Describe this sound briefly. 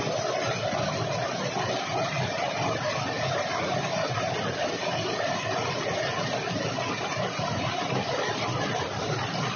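Small waterfall pouring onto rocks: a steady, unbroken rush of water.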